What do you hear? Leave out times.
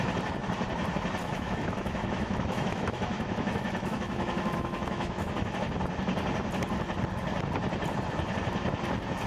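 Indian Railways express passenger train running along the track: a steady, even rumble of the moving coach with a faint hum.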